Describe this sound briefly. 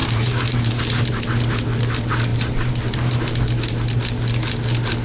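Gua sha scraping tool worked in quick strokes over oiled skin on a back, giving a dense run of soft scrapes and clicks.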